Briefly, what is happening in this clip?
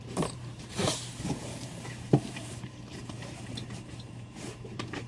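Paper rustling and scraping as comic books are handled and pulled out of a cardboard shipping box, in irregular short bursts.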